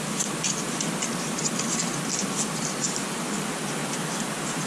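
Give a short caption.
PTFE thread tape being pulled off the roll and wrapped around the male threads of a brass 90-degree elbow: faint crackles and ticks.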